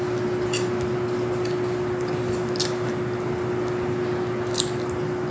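Eating noises from a rice and meat meal: three short, sharp clicks about two seconds apart, over a steady hum and hiss.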